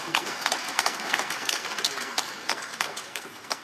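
Audience applauding: many hands clapping at once, swelling quickly at the start and fading away near the end.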